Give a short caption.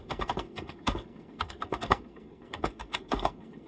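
Fast typing on a computer keyboard: runs of rapid key clicks, broken by two short pauses.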